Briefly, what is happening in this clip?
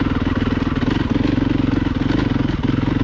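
Dirt bike engine running steadily under load as the bike climbs a rocky dirt track.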